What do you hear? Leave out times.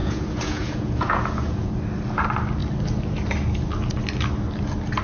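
Siberian husky nosing and pawing at a layered plastic treat puzzle on a tile floor: scattered light clicks and knocks of the plastic, with a few short rustling bursts, over a steady low hum.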